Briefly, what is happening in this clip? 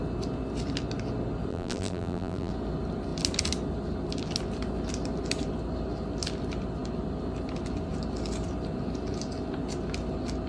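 Scattered light clicks and taps over a steady hum.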